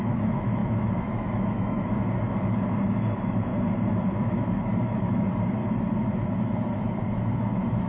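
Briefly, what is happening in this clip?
A car's engine and tyre noise heard from inside the cabin, a steady low rumble.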